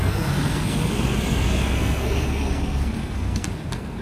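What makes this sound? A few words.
vehicle engine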